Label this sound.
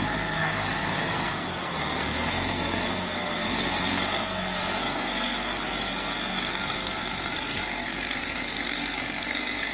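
motor grader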